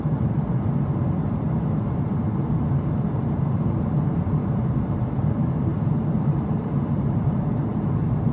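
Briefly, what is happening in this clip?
Steady cabin drone of a Boeing 777-300ER cruising at altitude, heard inside the cabin beside its GE90 engine: an even, deep rumble of engine and airflow noise.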